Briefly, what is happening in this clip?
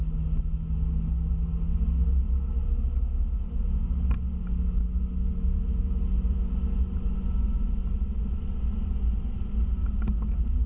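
VW Polo Mk2 (86c) four-cylinder engine driven hard, heard from inside the cabin: the engine note climbs through the revs and drops back at each gear change or braking, over a heavy low rumble of road and wind noise.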